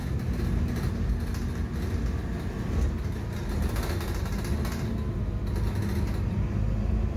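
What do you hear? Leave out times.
Diesel engine and drivetrain of a Stagecoach single-deck bus heard from inside the passenger saloon as it drives: a heavy low rumble, with the engine note rising and falling several times as it accelerates and changes gear.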